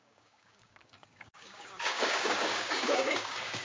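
Swimmers kicking and splashing in the water close by, starting suddenly about halfway through after a quiet stretch.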